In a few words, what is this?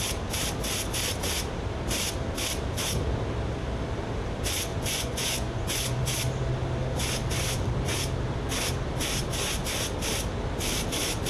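spray gun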